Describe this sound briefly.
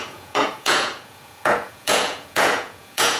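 Two long strokes of a file scraping along the edge of a steel plate held in a vise, the steel ringing as it is filed.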